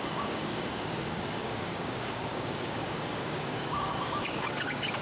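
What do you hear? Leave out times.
Bulbuls calling.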